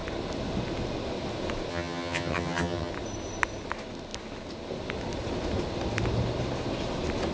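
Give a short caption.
Inside a moving MAN A91 bus: the MAN D2066 Euro 4 straight-six diesel engine running with a low rumble, under scattered clicks and rattles from the bus body and fittings. The engine gets quieter as the bus turns at a junction.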